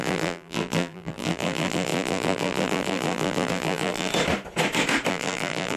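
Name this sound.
hammer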